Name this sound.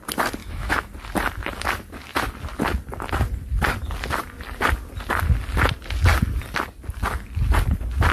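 footsteps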